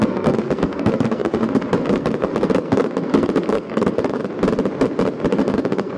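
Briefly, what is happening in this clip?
Professional fireworks display going off.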